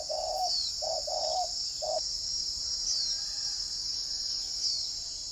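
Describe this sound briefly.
A steady, high-pitched insect drone throughout.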